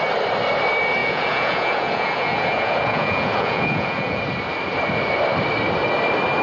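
Buran atmospheric test vehicle's four AL-31 turbofan jet engines running while it taxis: a steady jet rush with a high whine that rises slightly near the end.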